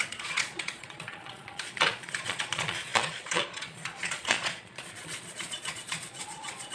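A monitor's power-supply circuit board being scrubbed clean with a brush and thinner: an irregular run of scratchy rubbing strokes, a few louder ones in the middle.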